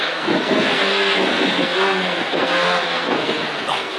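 Peugeot 206 A6K rally car's 1.6-litre engine pulling hard, its pitch climbing and breaking off as it shifts gear, heard from inside the cabin over road and tyre noise.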